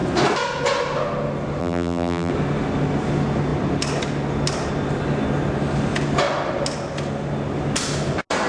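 K-span roll forming machine running with a steady low hum, with a series of sharp metallic knocks at irregular intervals as the steel panel is formed and curved.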